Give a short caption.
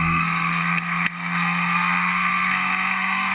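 Onboard sound of a Formula Vee race car's air-cooled Volkswagen 1200 flat-four engine under racing load.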